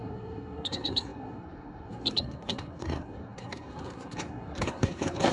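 Caged European goldfinch giving a few short high chirps, in a quick group of three or four and then a pair. About four and a half seconds in, a sudden flurry of flapping wings and scuffling against the wire cage breaks out as a falcon strikes the cage.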